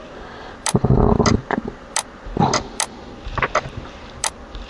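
Computer mouse and keyboard clicks while a web form is filled in: about eight sharp clicks at uneven intervals, with a duller knock about a second in, the loudest sound.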